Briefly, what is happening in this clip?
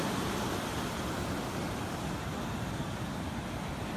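Sea surf breaking and washing up a sandy beach: a steady, continuous rush of waves.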